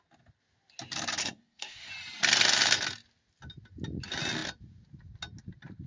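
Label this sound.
impact wrench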